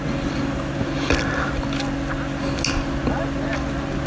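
Low steady background hum with two sharp clicks about a second and a half apart, the second one louder.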